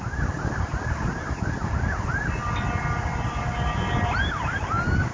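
Emergency vehicle siren on a fast yelp, about three rise-and-fall sweeps a second. About two and a half seconds in it changes to a steady horn-like tone, then to a slower rising and falling wail near the end.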